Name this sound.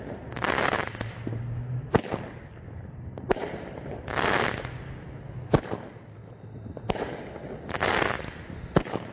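fireworks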